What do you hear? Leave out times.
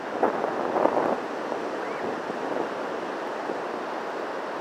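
Surf breaking on a sandy beach, a steady rushing wash.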